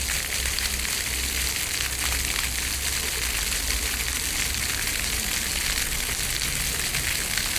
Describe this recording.
fointain at Neukölln ship canal, property of nearby hotel Estrel. Sonic exploration of areas affected by the planned federal motorway A100, Berlin. (Sony PCM D50, DPA4060)